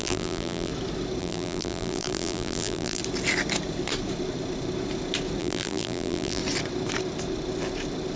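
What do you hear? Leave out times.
Trading cards and clear plastic card holders being handled on a tabletop: scattered light clicks and rustles over a faint steady background hum.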